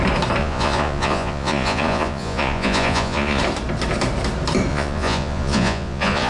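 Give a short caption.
Dishes and cutlery clattering, with many short knocks and clinks, over a steady mechanical rumble.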